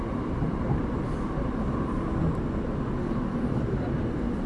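Seoul Metro Line 5 subway train running between stations, a steady low rumble heard from aboard the carriage.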